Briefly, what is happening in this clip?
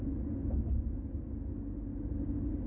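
A car driving on a city road: a steady low rumble of tyre and engine noise.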